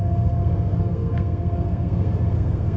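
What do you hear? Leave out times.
CSX freight train rolling past: a steady low rumble of the cars running on the rails.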